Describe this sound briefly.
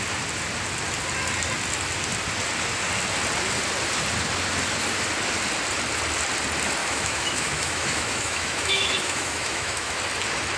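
Heavy rain falling steadily on the street, with traffic passing through the standing water: buses, cars and motorbikes splashing by on the wet road.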